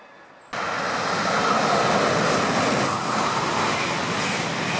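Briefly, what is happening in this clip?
Trains passing through a station.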